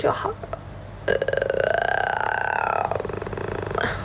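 A woman's voice: a brief murmur, then a drawn-out, low, rattly vocal sound, like a creaky hum or a burp, lasting nearly two seconds and trailing off.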